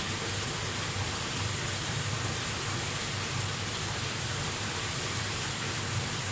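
Steady rushing, splashing water from a saltwater aquarium's circulation, with a low hum underneath.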